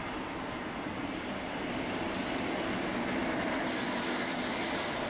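Double-deck regional push-pull train with a class 112 electric locomotive rumbling past on the rails. The sound swells to its loudest about three and a half seconds in, with a hiss joining as the locomotive comes level, then eases off.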